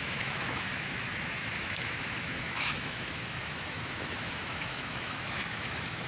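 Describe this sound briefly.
Steady outdoor background noise.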